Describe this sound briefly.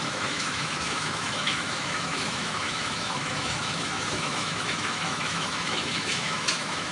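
Water running steadily from a tap into a bathtub.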